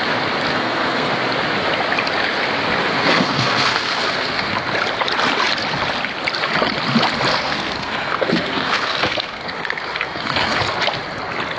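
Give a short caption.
Shallow river riffle rushing past a kayak.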